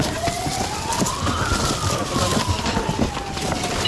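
Cardboard boxes and packaged goods being shoved and knocked about while rummaging through a crowded bin, with a steady crowd rumble. Over it, one long siren-like tone rises for a second and a half, then slowly falls.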